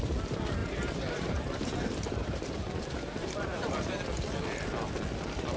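Hoofbeats of a field of standardbred pacers picking up speed at the start of a harness race: a dense, uneven clatter of many hooves, with faint voices in the background.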